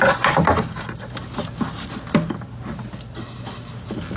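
A wooden clamping block knocking against the wooden table as it is pressed into place: a quick cluster of knocks in the first second, then faint scattered taps and clicks.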